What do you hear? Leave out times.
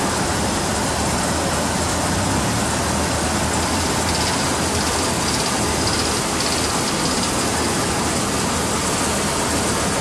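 Tractor engine running steadily at close range, a loud, constant drone with no change in speed.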